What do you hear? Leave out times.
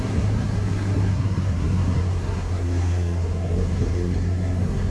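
Motorcycle engine running at freeway speed with wind noise, its pitch stepping and gliding up and down as the throttle is opened and eased off while lane splitting.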